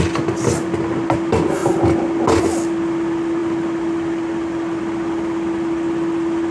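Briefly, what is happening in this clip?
A steady, even hum with a single pitch, under two clusters of sharp clicks and knocks from handling the plastic ring-light stand and its remote.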